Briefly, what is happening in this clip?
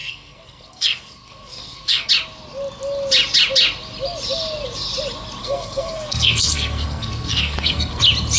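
Small songbirds, house sparrows among them, chirping in short, sharp, repeated chirps. The chirps start after a moment of silence.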